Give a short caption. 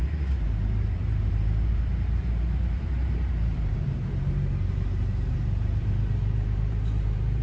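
Steady low engine and road rumble of a moving road vehicle, heard from inside the cabin.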